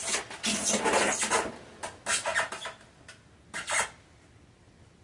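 Handling noises: rubbing and scraping as an oscillating multi-tool is set down against a styrofoam cooler box, with a few shorter rubs and scrapes after the first couple of seconds. The tool is not running.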